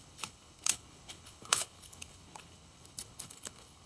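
Light handling sounds of a die-cut cardstock panel with foam adhesive dots: a few scattered sharp paper clicks and rustles, the clearest about one and two seconds in.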